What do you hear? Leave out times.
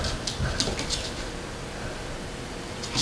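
A puppy's claws clicking and scrabbling on a hardwood floor as it plays with another dog.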